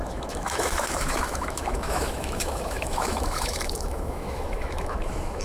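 River water sloshing and trickling, with a few sharp clicks and knocks, a cluster of them about half a second in.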